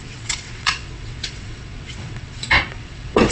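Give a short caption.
Kitchen utensils clinking and tapping against bowls and dishes in many scattered light knocks, with two louder clatters late on.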